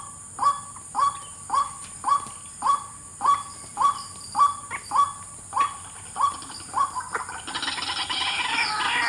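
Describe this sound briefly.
White-breasted waterhen lure call.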